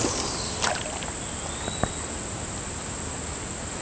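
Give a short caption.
Steady high-pitched insect chorus.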